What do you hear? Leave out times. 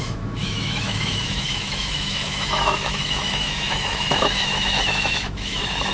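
Small electric motors and plastic gears of a Lego Technic Volvo L350F wheel loader running steadily.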